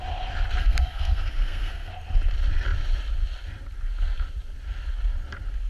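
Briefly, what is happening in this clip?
Wind buffeting the microphone during a downhill ski run, over the steady hiss and scrape of skis sliding on groomed snow.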